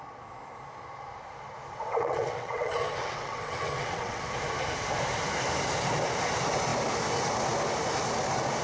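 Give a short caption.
JR East E233-7000 series electric commuter train running past.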